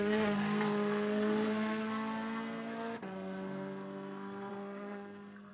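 A Rally1 rally car's turbocharged four-cylinder engine at high revs, holding a steady note as it pulls away. About three seconds in there is a sudden break and the note steps down slightly, then it fades near the end.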